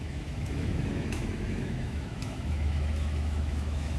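Low rumble of road traffic outdoors with a few faint ticks, growing a little louder over the last second or so.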